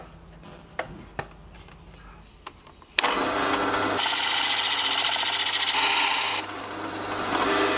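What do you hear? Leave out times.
Clicks and knocks of a clear acrylic sheet being handled, over a low hum.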